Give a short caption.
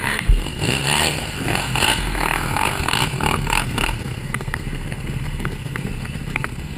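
Off-road motorcycle engine running as the bike is ridden over a rough, muddy trail, with clatter and knocks from the bike over the ground.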